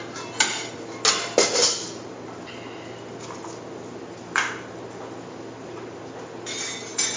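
Kitchenware being handled on a stainless steel counter: sharp clinks and knocks, four in quick succession in the first two seconds, a single one near the middle, and a short cluster near the end.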